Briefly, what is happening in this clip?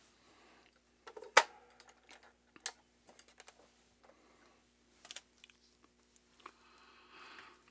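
Scattered sharp clicks and light knocks of small hand tools and parts being handled on a workbench.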